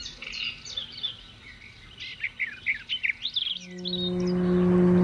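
Small birds chirping and twittering in quick short calls that thin out over the first few seconds. Near the end a low held chord of several steady tones fades in and grows louder.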